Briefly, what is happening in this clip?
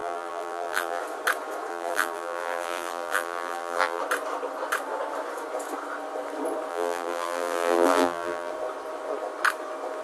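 A Belgian Malinois's claws clicking irregularly on a hard vinyl exam-room floor as the dog walks about, over a steady background hum.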